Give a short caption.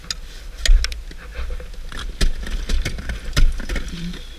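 Ice tools striking brittle frozen-waterfall ice.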